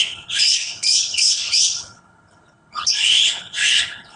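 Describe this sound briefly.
A mixed aviary flock of lovebirds, mynas, parakeets and other small cage birds calling and chattering together, high chirps in rapid runs overlapping one another.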